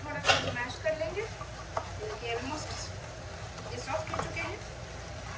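Talking voices with no clear words, over a steady low hum, with one sharp clink about half a second in.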